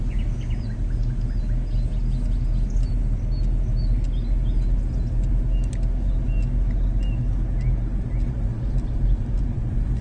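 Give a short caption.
Steady low rumble of a car driving along a road, heard from inside the moving vehicle.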